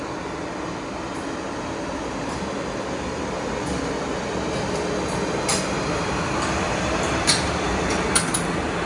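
Rc3 electric locomotive with passenger coaches rolling slowly up alongside a platform, a steady rumble of wheels and running gear growing louder as it comes closer. In the second half there are a few sharp clicks.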